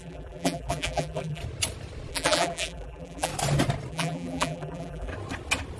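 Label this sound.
impact wrench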